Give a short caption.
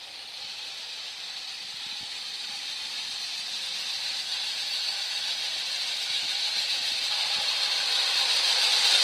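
Bassett-Lowke clockwork 0 gauge Flying Scotsman and its tinplate goods wagons running on metal track: a steady high whirring rattle of the clockwork motor and wheels.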